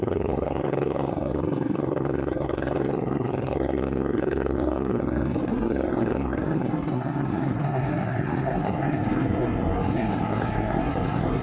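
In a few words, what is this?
helicopter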